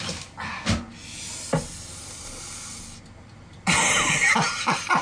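A steady hiss for about two seconds, then a man breaks into a loud laugh near the end.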